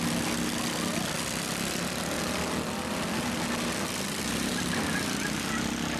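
Several small garden tractor engines running together in a steady drone over a constant background hiss.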